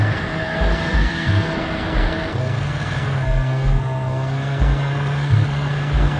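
1997 Arctic Cat EXT snowmobile's two-stroke engine running under the rider, with irregular low thumps throughout. About two and a half seconds in, the engine note changes and then holds steady as the sled eases towards the road.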